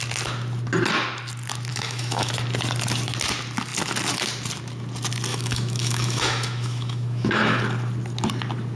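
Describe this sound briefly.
Foil trading-card pack wrapper being torn open and crinkled in many short crackles, with the cards inside being handled. A low steady hum runs underneath.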